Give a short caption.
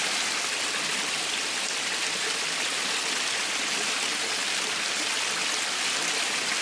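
Small mountain stream splashing down a little cascade over mossy rocks: a steady, even rush of running water.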